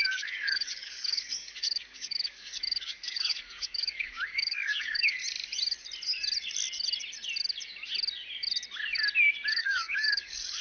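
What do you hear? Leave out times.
Nature ambience: a cricket chirping in an even, steady rhythm while several birds sing with varied chirps and trills.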